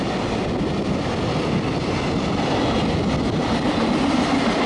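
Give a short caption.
Container flat wagons of a freight train passing at speed: a steady, loud rumble of steel wheels on rail with a clickety-clack over the rail joints.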